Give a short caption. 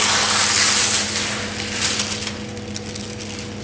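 Paper or plastic wrapping crinkling and rustling as a frozen puff pastry sheet is unwrapped.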